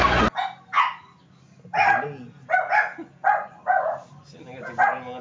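Loud amplified voice from the karaoke speaker cuts off suddenly under half a second in, leaving a faint hum. A dog then barks repeatedly, about eight short barks over the next five seconds.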